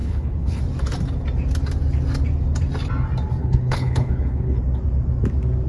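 Scattered faint clicks and taps from a steel drill-press stand being let go of and from footsteps on concrete, over a steady low hum.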